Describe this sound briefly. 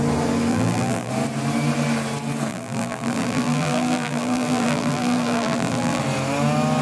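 Petrol brush cutter running, its engine pitch wavering up and down as the cutting head swings through the grass.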